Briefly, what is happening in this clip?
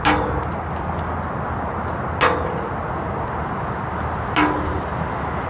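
A basketball bouncing on a hard outdoor court, about seven sharp bounces at uneven gaps. Several leave a brief pitched ring from the ball. A steady low background noise runs underneath.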